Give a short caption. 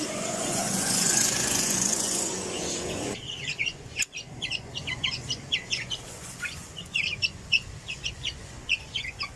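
A group of young Aseel chicks peeping continuously.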